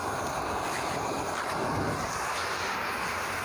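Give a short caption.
Bundles of matchstick heads set alight by a jet-flame lighter and flaring up together.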